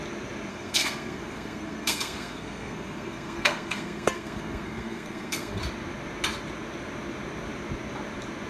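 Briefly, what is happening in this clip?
Eating crispy KFC fried chicken: about a dozen short, sharp crunches and clicks at uneven intervals over a steady background hum.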